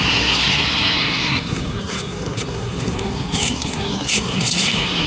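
Outdoor background noise with a few short bird chirps. A high steady hiss cuts off abruptly about one and a half seconds in, and several sharp clicks follow, the loudest about four seconds in.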